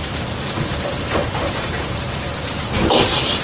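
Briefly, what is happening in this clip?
Steel ladle clattering and scraping against a wok in four bursts as fried rice is stir-fried, the metal ringing on each strike. Between the bursts there is a steady hiss of rice sizzling in oil over the wok burner running at full flame.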